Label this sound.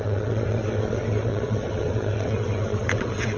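hum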